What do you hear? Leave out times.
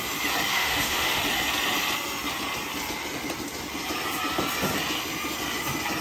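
Milking parlour machinery running: the milking machines give a steady mechanical noise.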